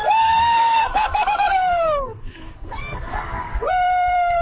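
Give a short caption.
Roller coaster riders screaming and whooping: several overlapping long cries, each rising, held high and falling away, over a steady low rumble from the moving train.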